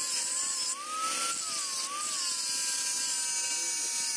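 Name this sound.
grinder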